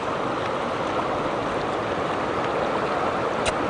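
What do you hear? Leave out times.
Flowing stream water, a steady even noise.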